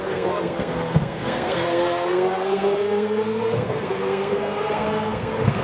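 Supercars race car V8 engines at a street circuit, with one engine note rising slowly for a couple of seconds as a car accelerates.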